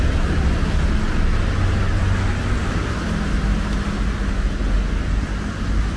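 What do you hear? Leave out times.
Road traffic on a wet city street: a vehicle engine hums steadily under a constant hiss of tyres and rain.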